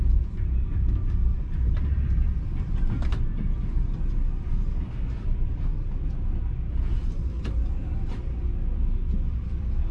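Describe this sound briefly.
Volvo B450R coach's rear-mounted six-cylinder diesel engine running with a steady low rumble, heard from the driver's cab, as the bus eases slowly into a terminal bay.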